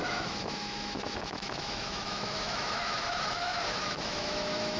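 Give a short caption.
Honda Civic Si engine heard from inside the cabin at high revs on a track lap, its pitch climbing again and again as it pulls through the gears.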